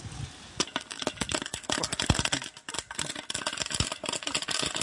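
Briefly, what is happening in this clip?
Popcorn kernels popping: a quiet start.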